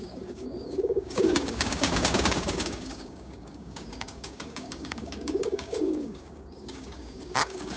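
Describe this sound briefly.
Domestic pigeons cooing over and over in a breeding loft, several birds calling at once: the males' courtship cooing of the breeding season, started up by the sun's warmth.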